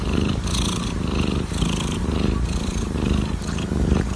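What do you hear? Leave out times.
Young orange tabby cat purring steadily and close up while it is scratched under the chin and cheek.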